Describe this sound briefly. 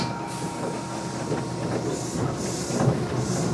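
Inside a Kintetsu 9200 series train as it pulls out of a station.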